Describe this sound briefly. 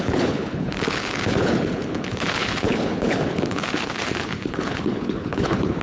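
Consumer firework batteries, chained together with fuse, firing in rapid succession.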